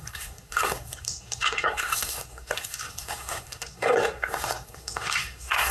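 A soft squishy stress ball squeezed in the hands, giving faint, irregular short squishes and crackles, with louder ones about four seconds in and near the end.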